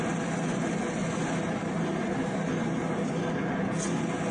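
A large diesel engine running steadily with an even, low drone.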